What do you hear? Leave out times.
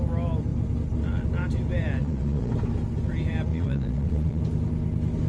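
Interior sound of a 1995 Mustang's turbocharged 351 Windsor V8 on the move, a steady engine drone with road noise.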